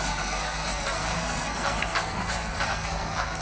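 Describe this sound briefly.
Bedford truck engine running as the truck crawls over a rough dirt track.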